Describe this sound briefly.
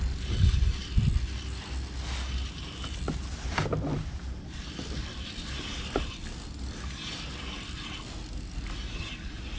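A spinning reel being cranked steadily, its gears giving a continuous whirr, as a hooked fish is reeled in against a bent rod.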